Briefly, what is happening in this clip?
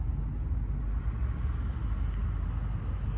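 Steady low hum of an idling vehicle engine.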